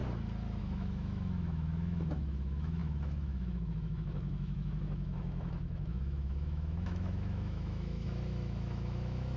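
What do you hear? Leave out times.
Ford Ka engine pulling the car up a steep dirt track, its pitch rising and falling again and again as the throttle is worked. The engine has a persistent misfire and lacks power: a new fuel pump did not cure it, and a mechanic suspects a bad ignition coil.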